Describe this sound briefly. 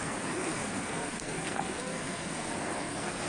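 Shallow mountain river rushing steadily over a bed of stones, with a few short sharp knocks standing out above it.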